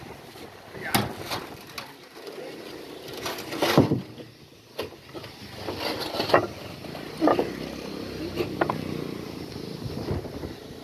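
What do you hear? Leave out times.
Natural stone slabs knocking against each other as they are lifted off a stack in a lorry bed: a scattering of sharp stone-on-stone clacks, among workers' voices.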